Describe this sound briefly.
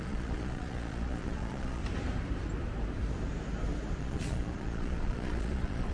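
Steady low rumble of city street noise from road traffic, with a few faint clicks.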